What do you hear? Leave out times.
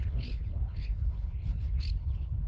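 Several birds calling, short squawking calls scattered throughout, over a steady low rumble.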